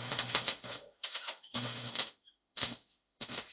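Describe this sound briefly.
Homemade arc welder built from a microwave oven transformer, its electrode arc crackling and sputtering in irregular bursts as it is struck on the metal.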